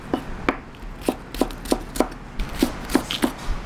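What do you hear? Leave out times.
Chef's knife chopping vegetable stalks on a wooden cutting board: a quick, uneven run of sharp knocks.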